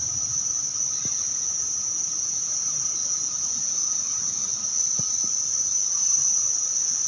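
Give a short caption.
Insect chorus: a steady, shrill, high-pitched drone that holds unbroken throughout, with a fainter lower tone beneath it.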